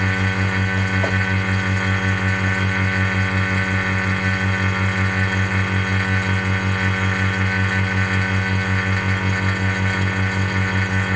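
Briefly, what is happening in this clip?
Steady electrical hum and motor whir from a vacuum glow-discharge apparatus, its vacuum pump and high-voltage supply running while the gas between the ring electrodes glows.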